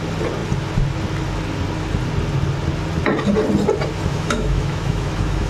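Steel spoon stirring a simmering tomato-and-onion curry masala in a nonstick pan, the sauce sizzling steadily, with a few short scrapes and taps of the spoon against the pan.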